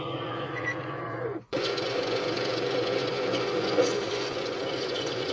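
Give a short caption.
Small benchtop metal lathe running steadily while its cutting tool turns down a 3D-printed 316L stainless steel test bar.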